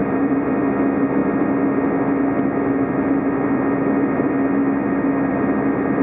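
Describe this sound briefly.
Airbus A320 cabin noise during climb-out: the jet engines and airflow make a steady drone with a strong, even low hum running through it.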